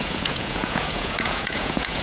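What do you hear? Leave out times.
Wind blowing on the microphone, with sharp, irregular clicks from the camera strap knocking against the camera housing.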